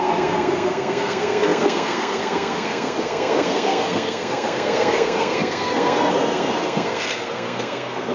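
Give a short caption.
Z 8800 and Z 20900 Z2N double-deck electric multiple units pulling away.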